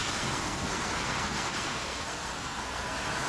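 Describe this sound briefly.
Ocean surf: small waves breaking and washing up a sandy beach, a steady rush that swells and eases.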